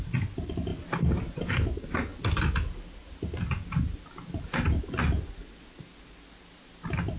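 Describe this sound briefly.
Computer keyboard keys and mouse buttons clicking irregularly.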